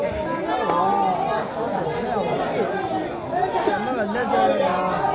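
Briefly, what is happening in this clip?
A large crowd of spectators chattering, many voices talking and calling out at once.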